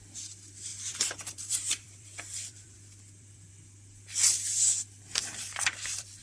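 Thin paper instruction sheets rustling and crinkling as they are handled and turned over, in several short bursts, the loudest about four seconds in. A faint steady low hum runs underneath.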